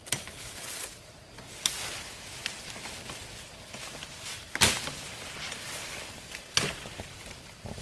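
Fern fronds rustling as they are gathered by hand, with a handful of sharp snaps of fern stems breaking off, the loudest about halfway through.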